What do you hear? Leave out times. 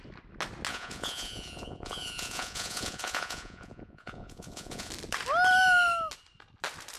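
Fireworks going off: a rapid, irregular series of bangs and crackles.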